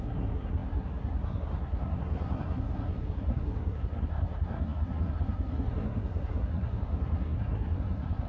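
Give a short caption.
GM G22 diesel-electric locomotive's engine running steadily at low power as it shunts slowly away, a low even drone.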